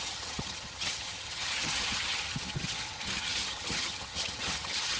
heiligenhaus - zehnthofweg - motorsäge - heiligenhaus, zehnthofweg, geäst ziehen
wegschleppen von geäst nach dem fällen eines baumes - sturmschadenbeseitigung im frühjahr 07
project: :resonanzen - neanderland - soundmap nrw: social ambiences/ listen to the people - in & outdoor nearfield recordings, listen to the people